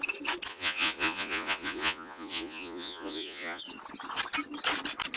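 Shovel working wet concrete on a slab: quick runs of short wet splats and scrapes. Birds chirp briefly in the middle.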